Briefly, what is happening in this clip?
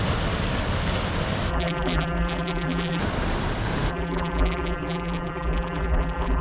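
Steady rush of a waterfall: an unbroken wash of falling water that holds an even level throughout.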